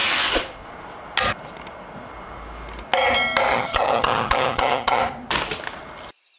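Food-prep sounds: packaging crinkling at the start, then a run of sharp knife knocks on a wooden end-grain cutting board as a block of tofu is sliced, and a plastic bag of dried kelp rustling near the end.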